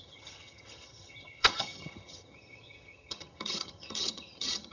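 Ratchet loosening a hose clamp on the engine's intake tubing, heard faintly: a single sharp click about one and a half seconds in, then from about three seconds in a run of short ratcheting strokes, roughly two a second.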